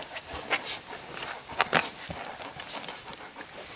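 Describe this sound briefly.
Three-week-old otterhound puppies nursing: a scatter of small sharp smacking clicks of suckling.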